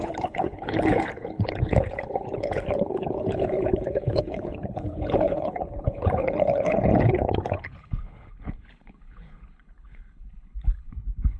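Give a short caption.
Underwater water noise through an action camera's waterproof housing during a freedive: gurgling and rushing water with scattered knocks.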